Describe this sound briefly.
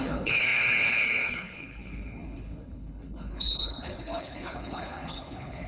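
Basketball game sounds in a large gym.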